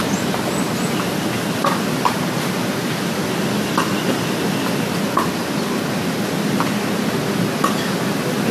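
Tennis balls struck by racquets during a warm-up rally: a sharp pop every second or two, some louder than others.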